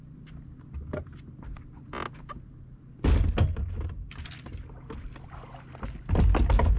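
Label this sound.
boat deck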